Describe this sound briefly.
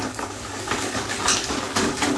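Meat grinder motor running with a steady hum while hard-candy lollipops are crushed in the auger, giving a dense, irregular cracking and rattling crunch.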